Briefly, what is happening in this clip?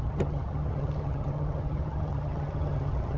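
Cabin noise of a Mitsubishi L200 pickup at a steady cruise: the 2.5 DI-D four-cylinder turbodiesel's low drone mixed with tyre and road noise, heard from inside the cab.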